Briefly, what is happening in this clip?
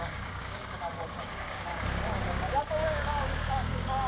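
Vintage tractor engine running as the tractor is driven through the course close by, with voices over it.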